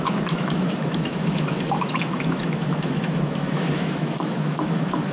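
A paintbrush dabbing and mixing paint in a metal palette box: faint, irregular small wet clicks and taps, over a steady low hum.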